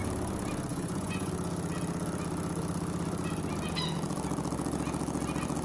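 Small homemade double-acting oscillating (wobbler) engine running slowly, heard faintly as a soft, even rhythmic pulsing with a few light clicks.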